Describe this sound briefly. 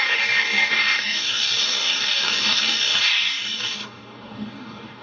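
AC TIG welding arc on thick 6061 aluminum from an Eastwood TIG 200 AC/DC, buzzing loudly and steadily.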